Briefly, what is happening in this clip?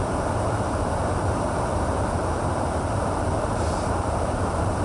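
Steady, loud in-flight rumble and rushing air inside a refuelling tanker aircraft, heard from the boom operator's station during air-to-air refuelling.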